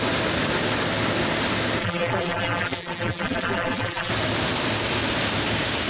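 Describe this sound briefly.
Heavy hailstorm: rain and hail pouring down on parked cars and pavement in a steady rush.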